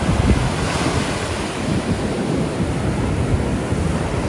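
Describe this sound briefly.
Ocean surf breaking and washing up the beach.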